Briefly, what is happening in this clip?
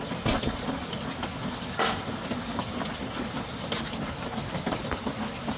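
Insects chirring steadily, with a few sharp knocks.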